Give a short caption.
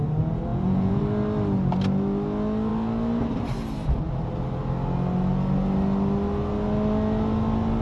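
Car engine heard from inside the cabin, pulling hard through the gears.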